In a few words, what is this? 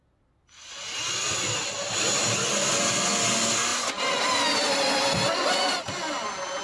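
drill press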